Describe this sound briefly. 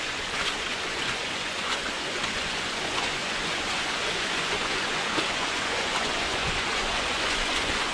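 Rainwater pouring down the fort's steps like a small waterfall: a steady, even rush of running water.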